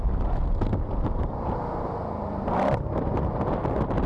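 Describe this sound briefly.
Mercedes-Benz SLK being driven on a race track: engine and road noise, loud and steady with a heavy low rumble.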